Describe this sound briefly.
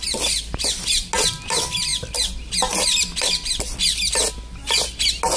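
A wooden spatula stirring hot sand in an iron kadai as small fryums roast in it without oil.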